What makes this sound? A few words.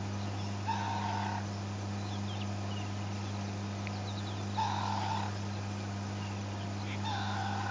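animal call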